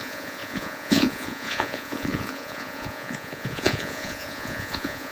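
Asian honeybees (Apis cerana) buzzing in a low steady hum from a disturbed colony, with scattered knocks and rustles from comb being handled, the loudest a knock about half a second in.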